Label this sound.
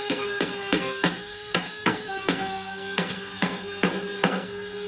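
mallet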